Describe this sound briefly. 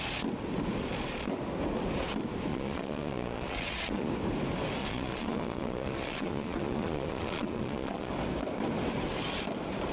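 Fireworks display: a sustained barrage of shells bursting overhead.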